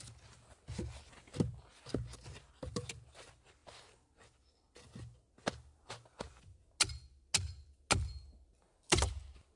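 A tool striking wood in a series of sharp thunks, each with a low thud. The blows are irregular at first, then louder and coming one or two a second over the last three seconds.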